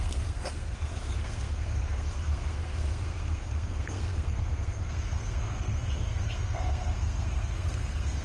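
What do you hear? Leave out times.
Outdoor forest ambience dominated by a steady low rumble.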